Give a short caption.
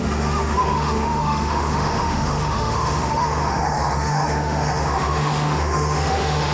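Two diesel tractors, one a Farmtrac 60, run at full throttle pulling against each other in a tug of war, their engines straining under heavy load in a steady, unbroken drone.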